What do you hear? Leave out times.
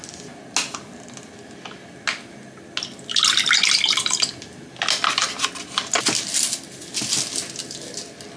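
Scattered light taps and clicks of small objects being handled.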